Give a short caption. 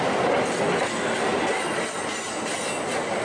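Amtrak passenger train's stainless-steel cars rolling past at close range, wheels clattering over the rail with some wheel squeal on the curving track.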